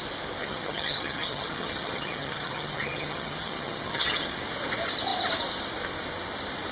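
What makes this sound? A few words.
birds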